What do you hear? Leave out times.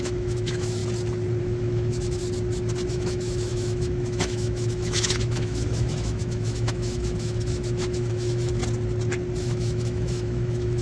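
Aerosol can of red spray paint hissing in short bursts as a coat is laid on a bare mower part.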